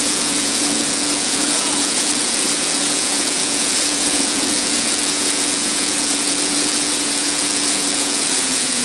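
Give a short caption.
LHWS-1000 sawdust hammer crusher running with its discharge fans and cyclones: a loud steady hiss of blown air and milled wood over a steady motor hum.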